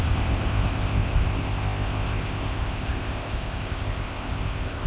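Steady wash of heavy ocean surf, with wind rumbling on the phone's microphone.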